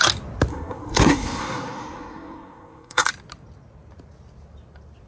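Action of a Winchester Model 1901 10-gauge lever-action shotgun being worked after a shot: several sharp metallic clacks as the lever is thrown open and shut to eject the fired hull and chamber the next shell, the loudest about a second in. Two quick lighter clicks follow near three seconds.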